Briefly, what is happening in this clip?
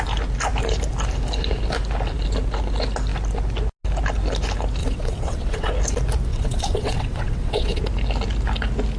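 Close-miked chewing of a mouthful of seafood with the lips closed: a steady run of wet smacks, squelches and sharp mouth clicks, over a steady low hum.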